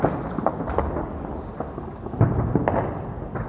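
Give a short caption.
Non-stop gunfire: many irregular shots and bursts overlapping one another.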